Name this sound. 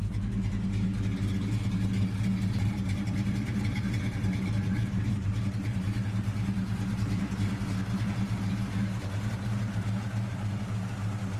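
car engine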